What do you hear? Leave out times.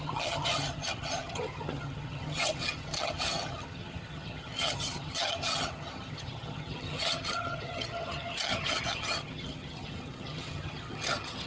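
Steel cleaver chopping a whole fish into steaks on a thick round wooden chopping board. About seven sharp, irregular chops, each a knock of the blade through flesh and bone into the wood.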